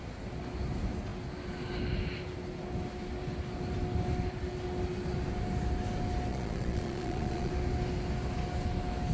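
Steady low rumble with a steady mid-pitched hum from rooftop ventilation machinery, and a single knock near the end.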